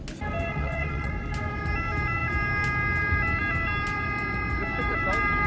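Emergency vehicle siren sounding loudly, its pitch stepping up and down, over a low street rumble; it starts suddenly about half a second in.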